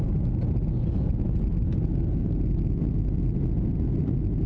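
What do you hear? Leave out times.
Steady, low-pitched cabin noise of a jet airliner in flight, the engines and rushing air heard from inside the cabin at a window seat beside the engine, while the plane descends.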